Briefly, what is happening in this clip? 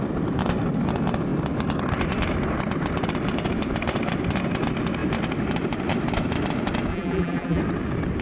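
Aerial fireworks display.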